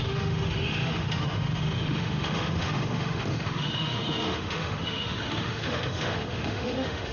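Steady low hum of the stall's motor-driven sugarcane juice machine running, with light clinks of steel and glass as juice is poured and a glass handed over. A few short high squeals sound near the start and about four seconds in.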